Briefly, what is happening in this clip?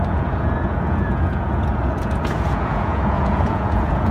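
Steady low road and engine rumble inside a car following a fire engine.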